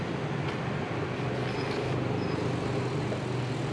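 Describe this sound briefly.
Steady rumble of street traffic: a constant, even noise with no distinct events standing out.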